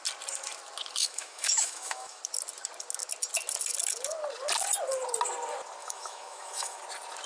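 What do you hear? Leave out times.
Irregular small metallic clicks and clinks of a socket and 10 mm bolts being worked by hand, as the bolts of a PCV breather box are started and tightened against the engine block.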